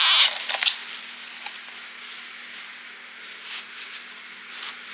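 Plastic wrapping crinkling loudly for about half a second as a packaged silicone doll head is handled, then a single click and faint rustles over a faint steady hum.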